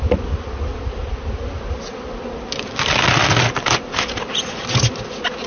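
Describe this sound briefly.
Honeybee colony humming steadily in an opened hive box.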